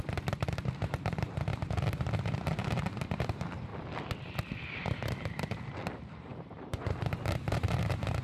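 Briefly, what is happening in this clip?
Aerial fireworks display.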